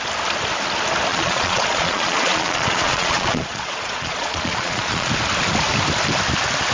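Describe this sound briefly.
Small mountain creek babbling and splashing over rock slabs, a steady rushing noise.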